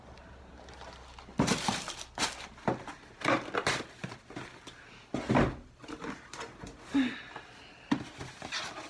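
Irregular knocks and thumps with some rustling as shoes and their packaging are handled and set down.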